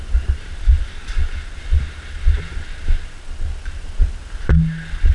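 Footsteps of a person walking along a concrete hallway, picked up as dull thumps about twice a second through a body-worn GoPro. A single sharp knock near the end.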